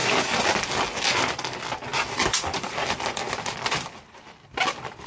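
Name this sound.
balloons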